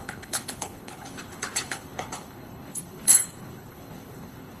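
A metal fork scraping and clicking against a metal baking sheet as flour is stirred with salt and pepper, a quick run of small clicks, then one sharp metallic clink with a brief ring a little past three seconds in.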